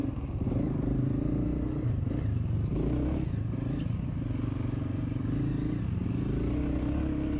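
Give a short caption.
Dirt bike engine running under changing throttle while riding a rough trail.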